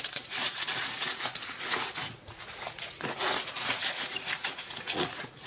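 Paper and nylon fabric rustling and scraping as sheets of paperwork are pushed back into the front pocket of a soft pistol case.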